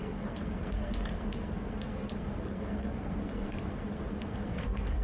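Irregular, scattered clicks of a computer keyboard and mouse being worked, over a steady low hum.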